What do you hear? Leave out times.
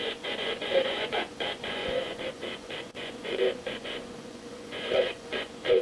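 Electric hair clippers running steadily against a customer's head during a haircut, with irregular small clicks and background voices.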